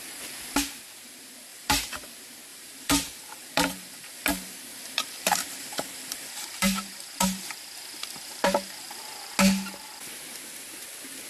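Machete blade chopping into a bamboo stem on the ground. About a dozen irregular strikes come roughly a second apart, each with a short low ring.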